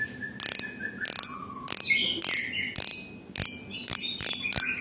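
Spool clicker of a Shimano Ultegra 4000 spinning reel clicking as the spool is turned by hand: about a dozen sharp clicks, unevenly spaced and coming faster near the end. The clicker has been fitted with a slightly stiffer spring from a lighter to make it louder.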